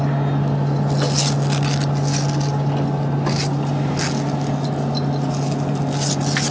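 Steady hum of the space station's cabin ventilation, with scattered short clicks and rustles from the ARED (Advanced Resistive Exercise Device) being handled and set up.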